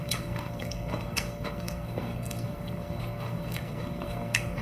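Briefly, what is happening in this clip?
Fork and spoon clicking against a ceramic pasta bowl while twirling spaghetti: a scattering of light clinks.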